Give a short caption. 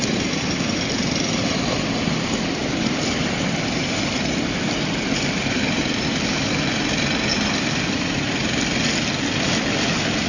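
Steady rush of water flowing through a weir's sluice gate.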